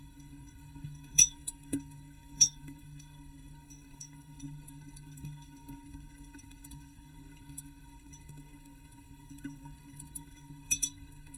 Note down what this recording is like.
two small omnis in two empty bottles...rain is starting...